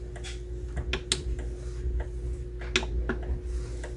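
Light, irregularly spaced mechanical clicks over a faint steady hum from a battery-operated Sylvester and Tweety novelty clock. The clock is being set off by hand and its mechanism is running.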